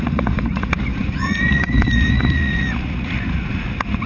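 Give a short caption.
Girls screaming and squealing as they ride a towed inflatable banana boat, over a steady rush of wind and water.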